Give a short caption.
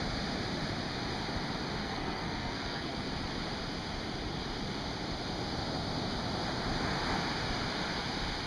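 Surf breaking and washing up onto a sandy beach: a steady, even rush of waves.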